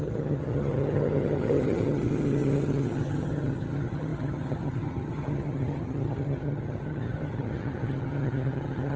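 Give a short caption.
Street stock race car's V8 engine at racing speed, revving up and easing off again over and over as it laps the oval.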